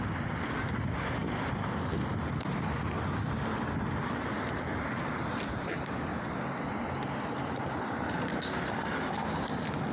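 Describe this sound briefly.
Outdoor noise: a fluctuating rumble of wind on the phone's microphone over steady city traffic.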